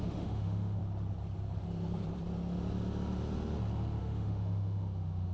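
Ducati motorcycle engine running under way. Its pitch steps down and back up a few times as the rider works the throttle through a manoeuvre.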